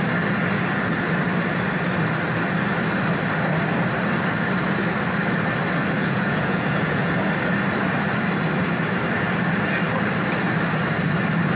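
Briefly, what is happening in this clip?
Steady running noise heard inside the passenger cabin of an E4 series Max double-deck Shinkansen travelling at speed: an even low rumble with a hiss above it.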